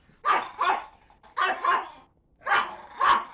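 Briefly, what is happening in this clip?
Chihuahua barking over and over, an angry run of short, sharp barks.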